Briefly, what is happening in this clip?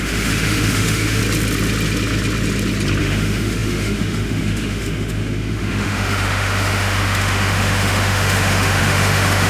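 Massey Ferguson 3085 tractor's diesel engine running steadily while it pulls a SIP Spider rotary tedder through cut grass.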